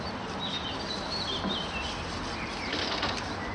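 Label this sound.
birds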